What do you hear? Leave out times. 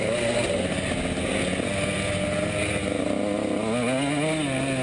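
Motocross dirt bike engine heard from on board, revving up and dropping back again and again as the rider accelerates, shifts and backs off over the track.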